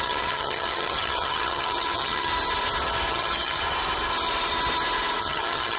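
Champion 2000 lb 12-volt electric winch on the front of a John Deere Gator running under load, winding in its steel cable to drag a pile of boards: a steady motor whine.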